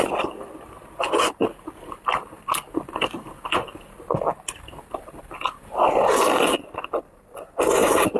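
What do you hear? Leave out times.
Close-miked mukbang eating of wontons and noodles in chili-oil broth.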